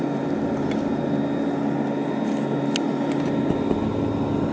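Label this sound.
boat motor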